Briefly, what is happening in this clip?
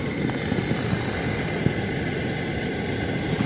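Small canister gas camp stove burning steadily under a metal mug, a rumbling, fluttering hiss with a faint steady high tone on top.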